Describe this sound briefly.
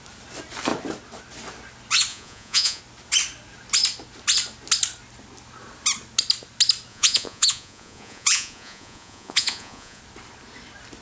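Squeaker in a plush dog toy squeaking in short sharp bursts, about a dozen times in quick succession, as a German Shepherd bites down on it.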